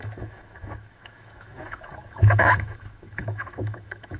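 Water sloshing and knocking against a plastic sit-on-top kayak's hull as the paddler climbs out into shallow water, heard through a camera fixed to the kayak. There are irregular knocks throughout and one loud splash and thump about two and a half seconds in.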